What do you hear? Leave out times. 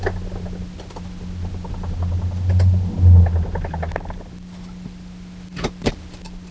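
Hand screwdriver driving the small mounting screws of a humbucker pickup ring into a guitar body.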